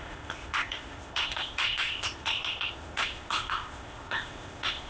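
Chalk writing on a chalkboard: a faint, irregular run of sharp taps and short scratchy strokes as the chalk strikes and drags across the board.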